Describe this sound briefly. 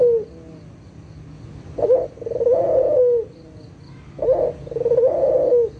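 White ringneck dove (Barbary dove) cooing.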